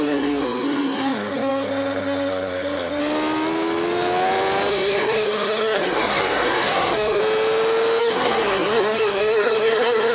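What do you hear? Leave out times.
Honda CBR1000RR's inline-four engine running hard onboard, with wind rush.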